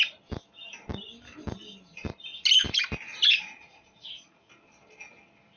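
A flock of budgerigars chirping in short bursts, loudest about halfway through. Under the first half runs a regular sharp clicking about twice a second, which stops about three seconds in.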